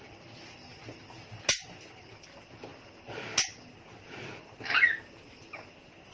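A newborn piglet gives one short squeak about five seconds in, with two sharp clicks earlier.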